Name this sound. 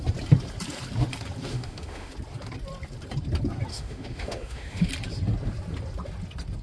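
boat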